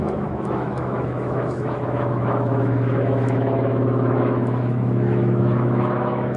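Single-engine piston warbird flying aerobatics overhead, its engine and propeller running with a steady, unbroken note.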